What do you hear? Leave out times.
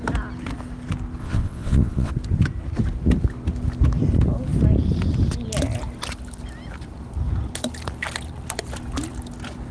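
Water sloshing against a wooden dock.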